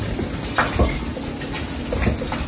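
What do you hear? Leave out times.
Light, irregular knocks and clicks of kitchen prep: a knife cutting fresh cilantro on a wooden cutting board, along with a spoon working in a mixing bowl.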